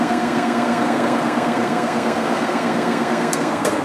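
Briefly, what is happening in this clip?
Tominaga radial arm drill press's geared spindle head running steadily at 500 RPM, a hum with several steady tones.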